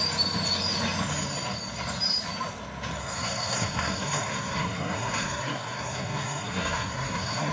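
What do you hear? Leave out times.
Crawler bulldozer working under load as it clears brush.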